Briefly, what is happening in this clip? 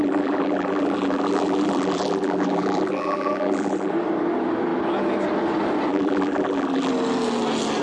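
A field of NASCAR stock cars racing around an oval at speed, their V8 engines running continuously, with several cars sweeping past so the engine pitch falls as each goes by.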